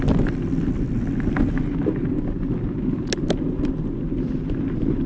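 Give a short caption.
Riding sound of a Specialized Turbo Kenevo SL e-mountain bike on a forest trail: a steady low rumble of wind buffeting the microphone and tyres rolling over dirt, with scattered sharp knocks and rattles from the bike over bumps.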